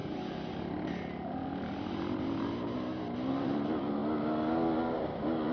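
Yamaha DT 200R two-stroke dirt bike engine under way, its pitch rising and falling with the throttle and getting louder in the second half.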